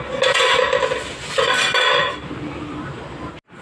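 A metal utensil scrapes and clanks against a metal cooking pot in two short bursts as a leaf-wrapped bollo is lifted out of the pot.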